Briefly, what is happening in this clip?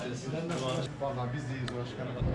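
Indistinct voices of people talking during greetings.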